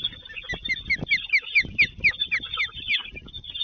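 Black storks calling at the nest as one lands among the young: a quick run of about a dozen short, high notes, each falling in pitch, over a few low thumps from flapping wings on the nest.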